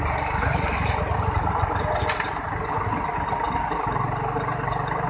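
Heavy truck's diesel engine running at low speed, faint and distant, as the truck creeps across a narrow steel truss bridge under a heavy load. A single short click about two seconds in.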